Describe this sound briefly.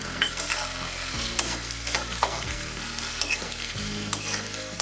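Sliced onions and capsicum sizzling in hot oil in a metal kadhai, freshly coated with ketchup and red chilli sauce. A flat metal spatula stirs and scrapes them, giving short sharp clicks against the pan throughout.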